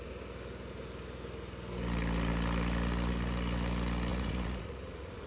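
Mahindra 275 DI tractor's three-cylinder diesel engine idling, then run up louder for about three seconds as the tractor pulls away with its trailer, and dropping back to idle near the end.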